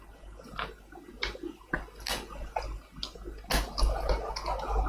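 Small, sharp clicks and taps at irregular intervals as the parts of a cheap tablet are pried and handled during disassembly. The clicks come thicker, with faint clatter between them, in the last second and a half.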